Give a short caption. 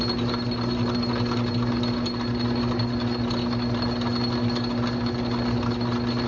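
Small metal lathe running under power during a single-point thread-cutting job, a steady unbroken machine hum with a strong low tone.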